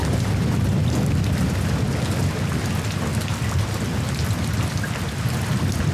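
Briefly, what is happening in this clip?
Steady rain falling through a forest, with individual drops ticking.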